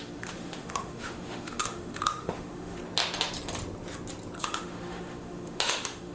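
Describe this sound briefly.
Standard poodle puppy chewing and mouthing at kibble and a rubber Kong toy, with irregular sharp clicks and knocks as the toy bumps on the hardwood floor.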